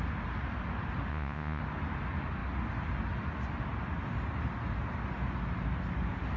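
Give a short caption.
Wind buffeting the microphone: a steady, fluttering low rumble with a rushing noise over it.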